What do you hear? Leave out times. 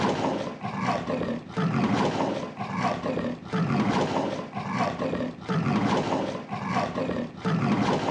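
Leopard calling.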